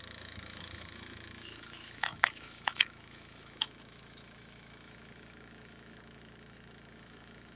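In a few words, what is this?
diesel engine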